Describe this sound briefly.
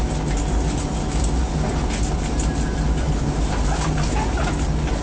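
A rabbit and guinea pigs munching leafy greens: faint scattered crunches and leaf rustles over a steady low hum.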